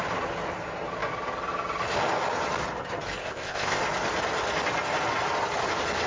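A 1965 Chevy C10 pickup's engine running rough with a fast, uneven rattle, a little louder from about halfway on. The owner suspects the poor running is the fuel filter clogging up with rust from the old tank.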